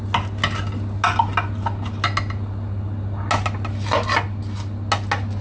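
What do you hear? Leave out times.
A metal serving spoon clinking and scraping against a glass baking dish and a ceramic plate as cheesy baked fries are dished out. The clinks come irregularly, in small clusters, over a steady low hum.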